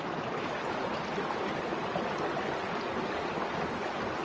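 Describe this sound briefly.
Shallow mountain stream flowing fast over stones and rippling around rocks, a steady, even sound of running water.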